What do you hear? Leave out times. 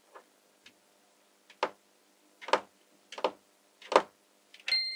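Magnetic balls clicking and tapping as they are handled: about fifteen sharp, irregularly spaced clicks.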